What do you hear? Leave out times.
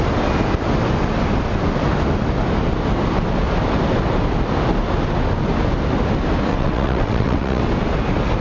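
Steady wind rush over the onboard camera of a Skywalker FPV RC plane in flight, with the faint whine of its electric motor and propeller shifting in pitch a few times.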